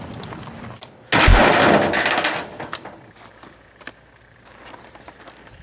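A rusty steel drum lid strikes a body: about one and a half seconds in, a sudden loud crash with a deep thud and a metallic rattle and ringing that dies away over about a second, followed by a few small knocks.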